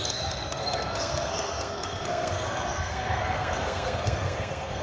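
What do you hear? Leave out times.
Basketball bouncing and dribbling on a hardwood gym floor.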